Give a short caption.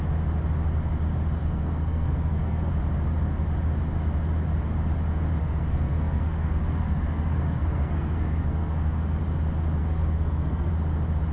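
Steady, even drone of a vehicle driving along, engine and tyre noise with a deep hum, keeping the same pace throughout with no changes.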